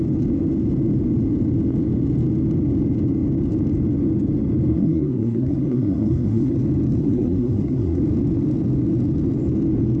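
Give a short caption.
Steady, deep drone of jet engines and rushing air heard inside the cabin of a jet airliner climbing out after take-off.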